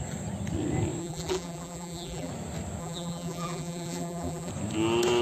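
Open-air background with short high chirps here and there. About four and a half seconds in, a cow starts a loud, drawn-out moo.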